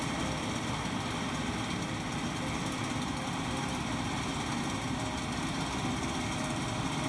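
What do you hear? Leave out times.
Case IH 7230 combine harvester running in a wheat field: a loud, steady drone of its engine and machinery.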